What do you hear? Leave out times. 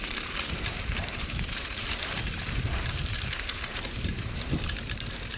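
Mountain bike rolling along a path: tyre noise with a steady crackle of many small clicks and rattles from the bike and the path surface, mixed with low gusts of wind on the microphone.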